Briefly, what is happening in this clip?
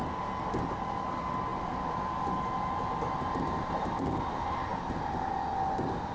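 Onboard running noise of an Odakyu Series 1000 electric train car, heard from inside the car while running between stations. It is a steady rumble of wheels on rail with a steady high whine that drifts slightly in pitch, and a few sharp rail-joint clicks.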